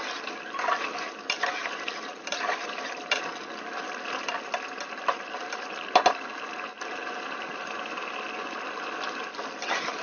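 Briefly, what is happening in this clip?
A flat metal spatula stirring chicken curry in a metal pot, scraping and clinking against the pot many times, over a steady sizzle from the cooking gravy.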